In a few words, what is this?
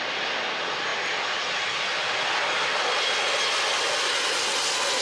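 jet airliner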